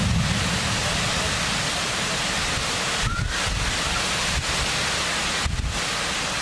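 Heavy rain falling in a steady hiss, with strong gusting wind; gusts buffet the microphone with low rumbles at the start, about halfway through and again a second or two later.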